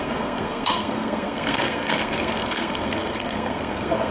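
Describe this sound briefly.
Eating at the table.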